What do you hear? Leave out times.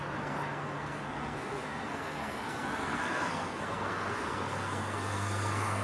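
Road traffic: a steady wash of car engines and tyres from passing and queued vehicles, with a low engine hum underneath.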